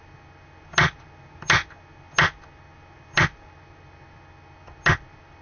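Kitchen knife chopping a celery stalk on a metal baking pan: six sharp knocks of the blade striking the pan, unevenly spaced between about half a second and a second and a half apart, the last one fainter.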